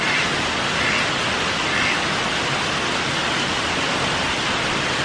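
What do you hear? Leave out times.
Steady rain falling, an even hiss with no change in level.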